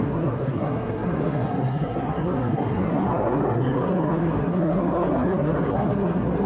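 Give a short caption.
Jet engines of an Emirates Airbus A380 passing low overhead on approach with its landing gear down.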